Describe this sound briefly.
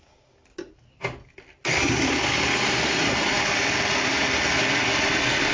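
A few knocks and clicks.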